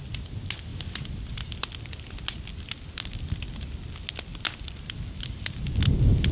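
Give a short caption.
Wooden upright piano burning.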